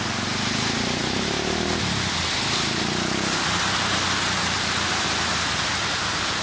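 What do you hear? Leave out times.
Steady rushing of the Tempisque River in flood, a broad even hiss of fast, high water.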